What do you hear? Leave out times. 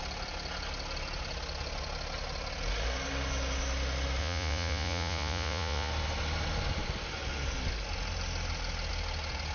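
Mercedes-Benz ML W164 SUV driving, heard from inside its front wheel well: steady road and tyre noise with a low rumble that swells and fades.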